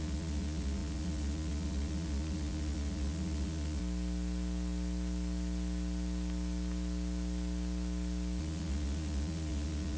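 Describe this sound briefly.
Steady low electrical hum, a mains-type buzz with a faint hiss over it, unchanging throughout; nothing of the film's events is heard.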